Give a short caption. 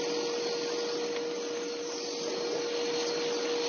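Vacuum cleaner running steadily, a constant whine over rushing air.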